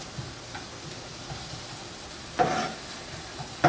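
Chopped mushrooms and bell peppers sizzling softly in a nonstick frying pan while a plastic slotted spatula stirs them, with two louder scrapes of the spatula against the pan in the second half.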